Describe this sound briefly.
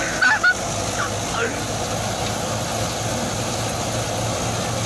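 New Holland 640 tractor's diesel engine running steadily under load, driving a thresher as straw is fed into its drum, a constant even drone.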